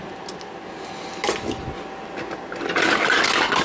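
Small hard toys clattering together in a rapid rattle as a toy is tossed into a bin of toys, about three seconds in and lasting most of a second, after a few light clicks of handling.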